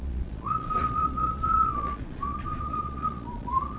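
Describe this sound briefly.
A person whistling a slow tune.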